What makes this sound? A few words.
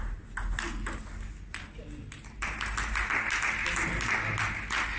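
table tennis ball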